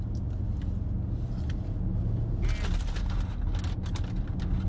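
Steady low rumble of a car heard from inside the cabin, with a few short clicks and rustles past the middle.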